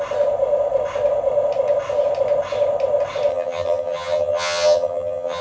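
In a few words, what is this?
RC excavator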